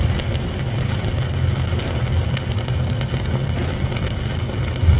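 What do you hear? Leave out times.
Stick-welding arc burning a 1/8-inch Lincoln Excalibur 7018 electrode on a fillet weld, a steady frying crackle.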